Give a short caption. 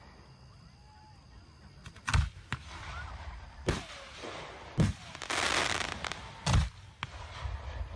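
Fireworks display: aerial shells going off in a long irregular run of sharp bangs, with hissing, crackling rushes between them.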